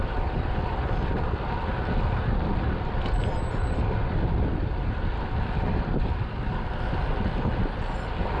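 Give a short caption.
Wind rushing over the microphone of an action camera on a moving road bike, with tyre noise on asphalt.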